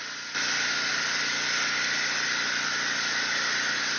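A steady hiss that comes on suddenly about half a second in, from building work being done on a house right outside the window.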